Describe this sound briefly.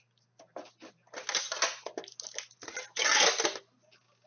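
Hands opening a hockey card box and its packaging: cardboard and plastic wrap rustling and crinkling in short bursts.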